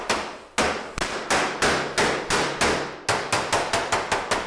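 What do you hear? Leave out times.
Repeated hammer blows knocking a patio door's interlock strip back onto the panel.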